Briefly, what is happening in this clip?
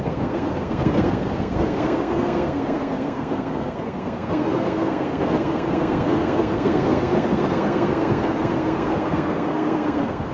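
Distant heavy diesel engine running, its pitch stepping up and down, over steady wind noise on the microphone.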